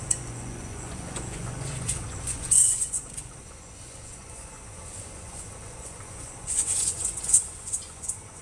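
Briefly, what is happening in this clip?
Scattered clinks and light scrapes on a stainless steel pot of boiling rice and pandan water.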